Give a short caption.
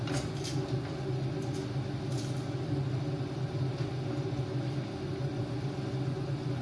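Kitchen range hood fan running with a steady low hum, with a few faint clicks of kitchen handling.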